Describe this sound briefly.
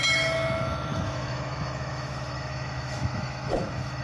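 Combine harvester running while cutting wheat: a steady engine hum with threshing noise, fading as the machine moves away.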